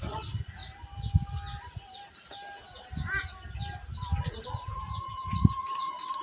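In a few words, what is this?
bird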